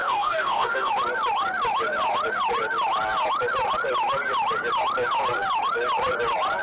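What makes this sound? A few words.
siren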